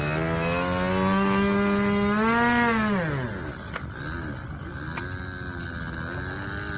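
Piston engine of a radio-controlled model plane flying past: its pitch climbs for about three seconds, then drops steeply as the plane passes, and it keeps running fainter and farther off with a wavering pitch.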